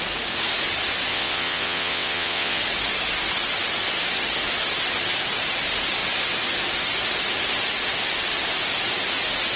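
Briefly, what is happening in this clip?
Manai Falls waterfall pouring into a pool in a rock gorge: a steady, unchanging rush of falling water, strongest in its high hiss.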